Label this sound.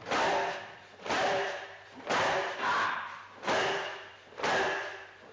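drum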